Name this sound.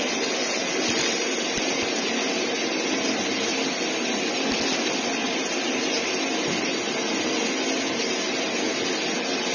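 hiss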